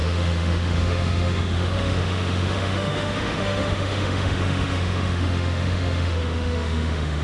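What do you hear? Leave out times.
Volvo L70F wheel loader's diesel engine running hard to drive a front-mounted Øveraasen snowblower that is throwing snow into a truck bed.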